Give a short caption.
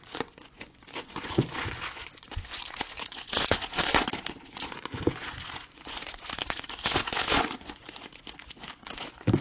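Foil trading-card pack wrappers crinkling and tearing as packs are ripped open and handled, in uneven crackling bursts.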